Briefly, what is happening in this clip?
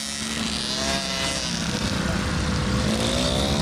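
Dirt bike engines on a motocross track, revving up and down in pitch as riders work the throttle.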